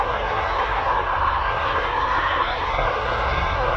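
Jet aircraft engines running steadily: an even rushing noise with a faint steady whine.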